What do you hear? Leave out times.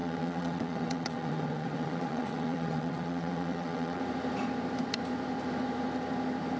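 Sunstone Orion LZR 100 benchtop laser welder humming steadily.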